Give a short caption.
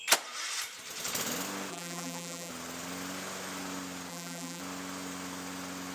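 A few knocks and a sharp click.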